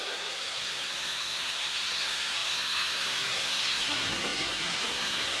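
Victorian Railways K-class steam locomotive starting away, its steam giving a loud, steady hiss. A whistle blast cuts off just after the start, and a low rumble swells about four seconds in.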